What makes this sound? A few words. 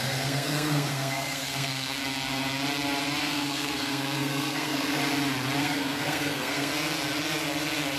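drone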